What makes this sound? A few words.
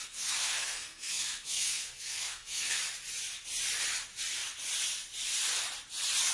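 scrub brush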